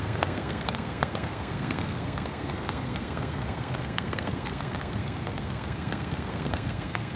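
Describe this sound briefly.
Floodwater of a rain-swollen stream rushing over rocks.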